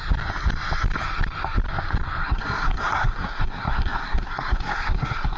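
A runner's footfalls thudding through a chest-mounted camera at a steady stride of about three steps a second, over a steady hiss.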